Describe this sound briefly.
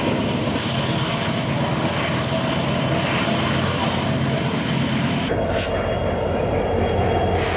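Union Pacific diesel freight locomotives passing close by, with a steady engine drone and the rumble of wheels on rail.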